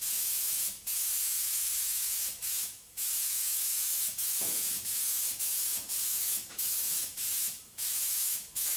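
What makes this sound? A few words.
spray gun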